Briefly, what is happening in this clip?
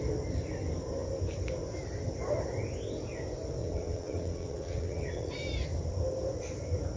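Dawn chorus of many birds chirping and calling over one another, with a steady high insect hum underneath.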